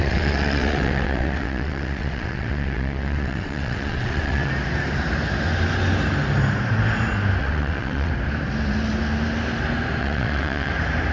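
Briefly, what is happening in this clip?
City street traffic with wind buffeting the microphone: a loud, steady rush of passing cars over a heavy low rumble.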